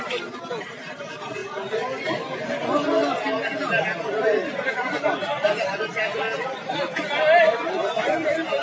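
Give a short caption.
Many voices talking at once.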